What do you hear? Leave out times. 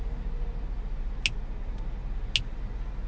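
Low, steady rumble of a car running, heard from inside the cabin.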